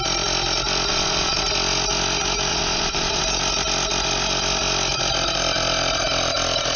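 Small 12-volt tyre repair kit compressor, powered from the car's cigarette-lighter socket, running steadily as it pumps sealant and air into a punctured tyre through the valve.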